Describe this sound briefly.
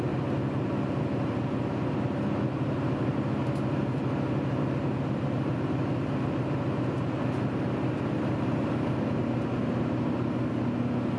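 Steady running noise heard inside a diesel passenger train's carriage at speed: a constant low engine drone under the rush of wheels on the rails.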